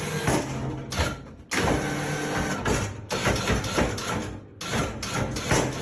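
Electric winch on a Can-Am Commander side-by-side whirring in several short runs, stopping and restarting, as it works the attached snow plow, with sharp metal clanks from the plow frame.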